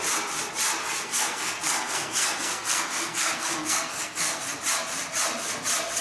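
Crosscut handsaw cutting through a wooden board in steady, full-length back-and-forth strokes, a little over two a second.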